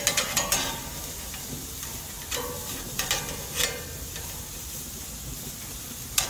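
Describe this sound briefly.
Tomahawk steak and lamb chops sizzling on a gas grill's grates in a steady hiss.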